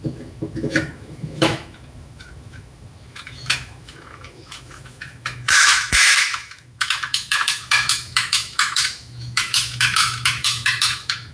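Plastic power window switch unit being handled: two loud sharp snaps about five and a half seconds in as the housing clips together, then a run of quieter clicks, about three a second, as the rocker switches are pressed over and over.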